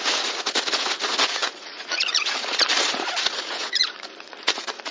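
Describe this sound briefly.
Plastic bags and poly-bagged clothes rustling and crinkling as they are handled.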